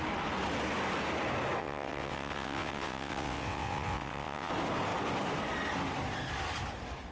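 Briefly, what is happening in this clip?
Tobu 50050-series electric commuter train running through a station at speed without stopping.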